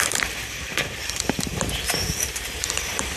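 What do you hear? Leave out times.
A crow pecking and tapping at a plastic ping-pong ball on cobblestones.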